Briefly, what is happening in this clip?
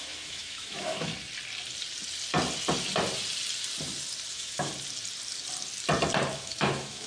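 Butter melting and sizzling in hot olive oil in a nonstick frying pan: a steady hiss with scattered sharp pops.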